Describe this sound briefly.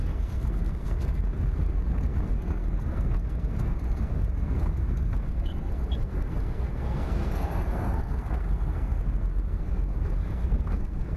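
Wind buffeting the microphone of a camera riding on a moving velomobile: a loud, steady low rumble with road noise underneath.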